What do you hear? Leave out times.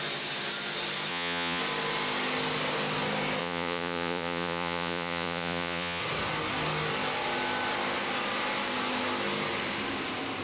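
Steady, loud workshop machinery running.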